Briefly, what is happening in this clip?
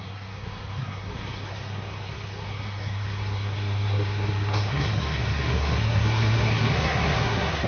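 Single-car diesel railcar approaching, its diesel engine running with a low steady drone that grows steadily louder as it nears, with a few clicks along the way.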